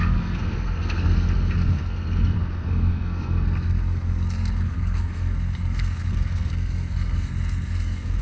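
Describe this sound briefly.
Massey Ferguson tractor's diesel engine running steadily, a constant low drone that barely changes in level.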